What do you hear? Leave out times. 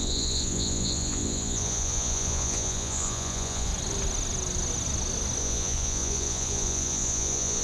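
Insects droning: a steady, high-pitched buzz.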